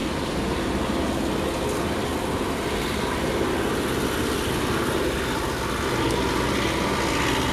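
Steady rush of strong storm wind, heard through a window pane with rain driven onto the glass.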